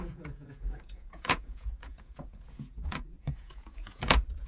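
A few sharp clicks and knocks of small objects being handled on a table, the loudest about one and a half seconds in and again near the end, with faint handling noise between.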